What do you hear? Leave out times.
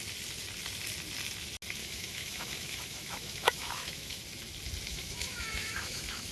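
Beef steak sizzling as it cooks in hot fat, a steady crackling hiss with a few sharp clicks.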